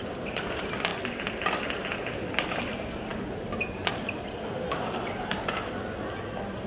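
A fast men's doubles badminton rally: rackets striking the shuttlecock in about eight sharp, unevenly spaced cracks, often less than a second apart, over the steady murmur of the hall.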